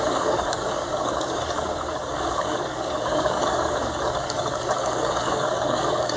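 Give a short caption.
Antique Frister & Rossmann hand-crank sewing machine winding a bobbin, faint and steady. With the balance wheel released, the crank turns only the bobbin winder and the needle stays still.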